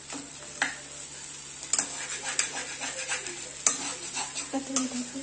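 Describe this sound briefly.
Diced potatoes frying in oil in a nonstick kadai, with a steady sizzle under a metal spoon stirring and scraping them. Sharp knocks of the spoon against the pan come now and then.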